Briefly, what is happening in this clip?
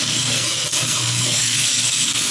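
Chopped onion, capsicum and tomato sizzling in oil in a kadhai, a steady hiss, with a few light clicks of a metal spatula as they are stirred.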